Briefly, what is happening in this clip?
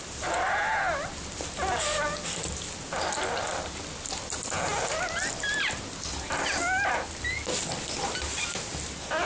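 Newborn puppies crying.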